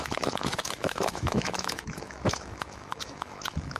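Rapid, irregular clicks and taps, several a second, with a few louder knocks.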